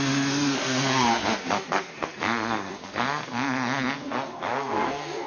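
Off-road motorcycle engine at high revs on a steep dirt hill climb: held steady at first, then the pitch swings up and down again and again as the throttle is opened and closed.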